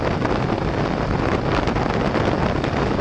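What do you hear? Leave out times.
Steady wind roar on a GoPro camera's microphone from a Harley-Davidson motorcycle riding at highway speed, with the bike's running noise buried underneath.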